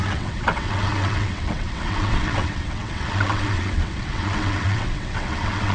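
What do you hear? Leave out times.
Hotpoint WMFUG 942 front-loading washing machine, its drum turning wet laundry over with a steady low motor hum, a swish of the load and a few light clicks.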